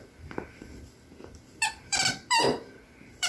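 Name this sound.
squeaky toy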